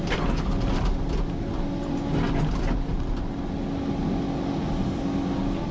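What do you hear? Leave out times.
Excavator engine running steadily under work, with the bucket scraping and knocking against boulders and dirt several times.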